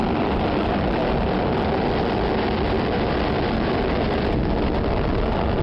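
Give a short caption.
Staten Island Railway electric train running at speed, heard from inside the car: steady, unbroken track and running noise.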